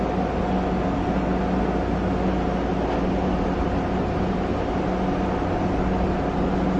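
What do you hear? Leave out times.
Mexico City light-rail train running, heard from the driver's cab: a steady drive-motor hum and rolling rumble.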